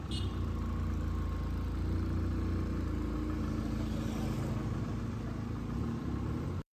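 Vehicle engine idling steadily at street level, with a short high chirp about half a second in. The sound cuts off suddenly about six and a half seconds in, and a loud burst of sound starts just before the end.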